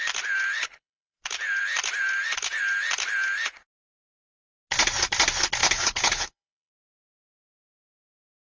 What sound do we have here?
camera shutter nikon dslr